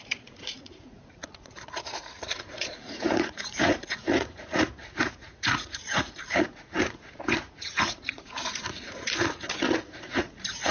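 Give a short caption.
Ice being bitten and chewed.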